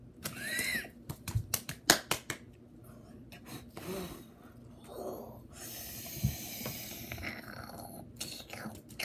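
A girl blowing hard on fingers burned by hot glue, a long breathy hiss, after a short high-pitched vocal squeak and a quick run of sharp clicks and taps from her hands.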